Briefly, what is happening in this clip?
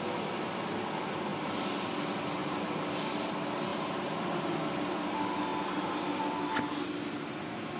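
Automatic car wash heard from inside the car: water spray beating on the glass over the steady hum of the wash's motors and spinning cloth brushes.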